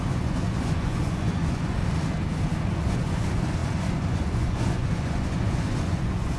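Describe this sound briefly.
Car engine and tyre noise heard from inside the moving car at freeway speed, a steady low drone.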